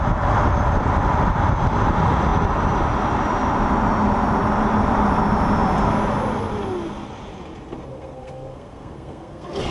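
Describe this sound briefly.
Tyre roar and road noise with the engine running, heard from close under a moving Lexus GS sedan beside its front wheel.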